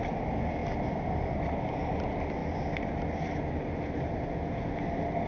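A 2010 Daikin 1.5-ton inverter ductless mini-split heat pump outdoor unit running: a steady fan whoosh with faint steady humming tones from the unit.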